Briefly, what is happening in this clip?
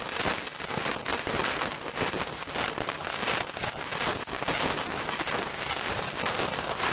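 Dry brush, grass and twigs crackling and snapping underfoot as someone walks through undergrowth.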